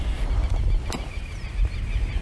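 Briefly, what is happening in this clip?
Paddling and handling gear in a sit-on-top fishing kayak: paddle strokes in the water and knocks against the plastic hull over a low, uneven rumble, with a few sharp clicks.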